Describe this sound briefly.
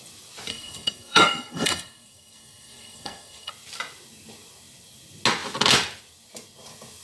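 Metal cutlery clinking against ceramic plates: a handful of separate sharp clinks with softer taps between them.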